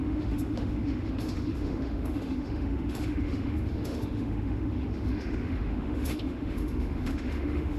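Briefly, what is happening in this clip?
Garden ambience: a steady low hum and rumble, with small birds giving short chirps now and then and occasional drips of water.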